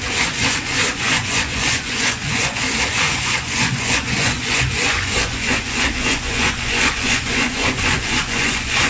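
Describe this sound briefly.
Rotary die cutting machine running while it die-cuts double-sided tape. It makes a fast, even, repetitive clatter that holds steady throughout.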